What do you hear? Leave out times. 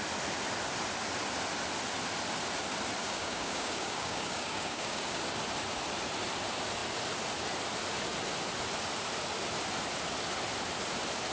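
Small waterfall pouring into a stream pool.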